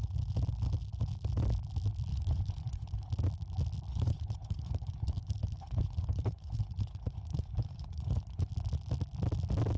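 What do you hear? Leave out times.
Mountain bike rolling fast downhill over a rough gravel and dirt trail: a constant low rumble of wind and rolling noise on the microphone, broken by frequent short rattles and clatters as the bike jolts over stones.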